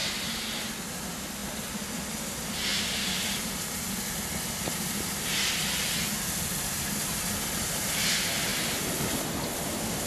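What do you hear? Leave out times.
Steam locomotives LMS 8F 48151, Jubilee 45699 and Royal Scot 46115 drawing slowly into a station, hissing steam.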